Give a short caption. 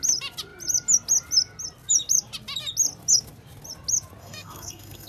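Zebra finches calling.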